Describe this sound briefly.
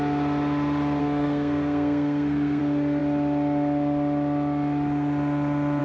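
Wadkin planer/thicknesser running steadily: its electric motor and cutter block give a constant hum with a whine above it that holds the same pitch throughout.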